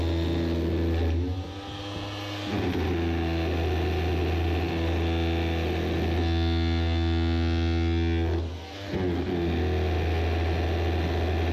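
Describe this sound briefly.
Electric chisel hammer running steadily as it breaks out concrete block and mortar.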